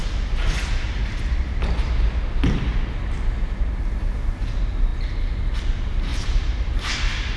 Panellinios indoor hall, Athen - hall ambience, birds, a man cleaning the floor
inside Panellinios indoor sport hall. I was attracted by birdsong inside, at the open door, thus entering. After a while, a man with squeaking shoes started to clean the wooden floor.
(Sony PCM D50, Primo EM172)
7 April 2016, 10:55